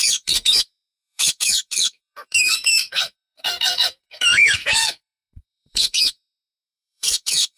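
Indian ringneck parakeets calling: shrill, short calls in quick runs of two to four, with a stretch of rapid, warbling chatter in the middle.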